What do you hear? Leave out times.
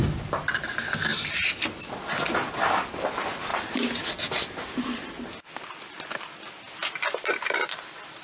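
Scattered light clicks, clinks and knocks of a steel sword tang and walnut handle pieces being handled and fitted together.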